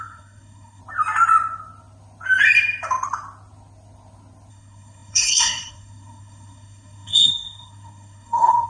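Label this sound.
parrot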